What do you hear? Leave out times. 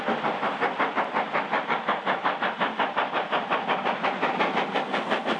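Passenger coaches of a steam-hauled train rolling close past, their wheels clicking steadily over the rail joints.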